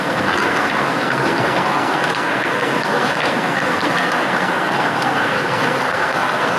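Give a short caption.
Model railway train rolling past on its track: a steady rolling noise from the wagon wheels, with many light, irregular clicks as they run over the rails.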